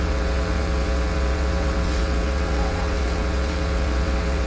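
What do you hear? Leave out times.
Steady electrical mains hum, a buzzing stack of tones, with a faint hiss underneath.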